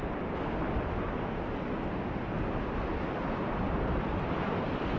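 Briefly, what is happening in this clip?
Ocean surf breaking and washing over rocks, a steady rush of churning water, with wind blowing on the microphone.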